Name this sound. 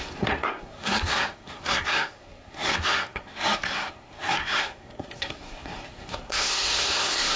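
frying onions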